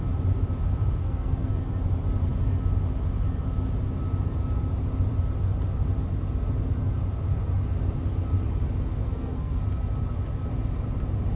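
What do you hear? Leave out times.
Boat engine running with a steady low drone and a faint steady whine above it.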